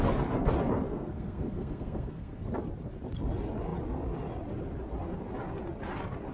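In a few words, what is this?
donkey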